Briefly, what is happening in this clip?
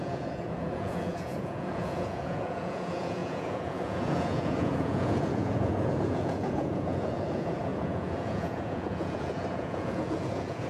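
A freight train's cars rolling past on the main line, a steady rumble with the wheels clattering on the rails.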